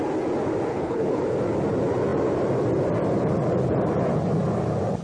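Boeing B-47 Stratojet's turbojet engines running: a loud, steady rushing noise on an old film soundtrack, building slightly. It drops abruptly to a quieter level about five seconds in.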